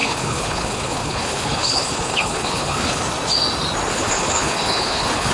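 Small garden songbirds calling: scattered short, high chirps and two quick downward-sweeping notes over a steady low background hiss, with one sharp click near the end.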